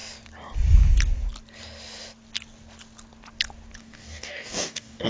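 Close-miked eating sounds: chewing with sharp wet mouth clicks, soft rustling near the start, and a dull low thump about half a second in.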